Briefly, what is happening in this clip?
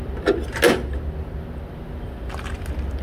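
Sharp metal clicks from handling an air hose and a pneumatic rivet gun.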